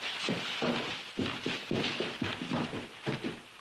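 Footsteps on a hard floor: a quick, uneven run of about three steps a second.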